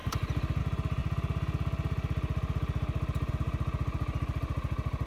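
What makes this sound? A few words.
scooter engine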